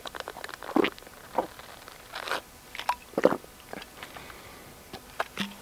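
A person drinking from a plastic bottle: faint gulps and small clicks of swallowing, with light crinkles of the bottle, coming irregularly every half second to a second.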